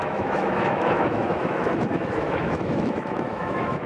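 Aircraft engine noise from a formation of warbirds and a jet in flight, steady throughout.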